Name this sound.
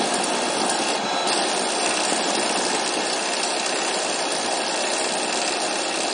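air tool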